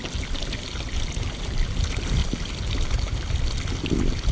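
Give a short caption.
Water pouring steadily from an inlet pipe into a pond, a continuous splashing hiss.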